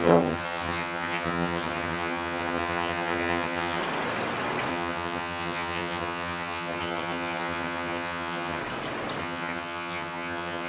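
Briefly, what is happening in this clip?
Heavy rain falling steadily: a dense, even hiss with scattered close drop hits.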